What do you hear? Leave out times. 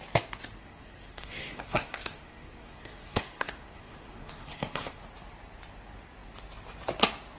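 Tarot cards being handled on a hard tabletop, faint.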